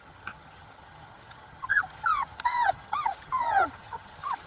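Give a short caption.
Four-and-a-half-week-old puppies whining and yipping with high, wavering calls. The calls come in clusters.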